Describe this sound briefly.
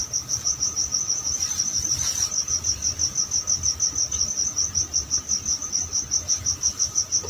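Cricket chirping steadily in fast, even pulses, with a few faint clicks.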